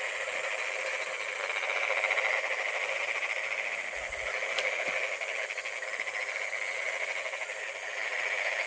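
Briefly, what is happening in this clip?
Night chorus of frogs and insects in a rice paddy.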